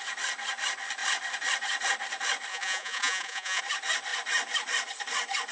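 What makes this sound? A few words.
hand saw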